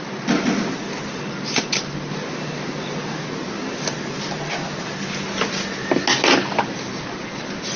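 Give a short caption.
Scattered small clicks and taps of hands working scissors and pressing strips onto a board on a cutting mat.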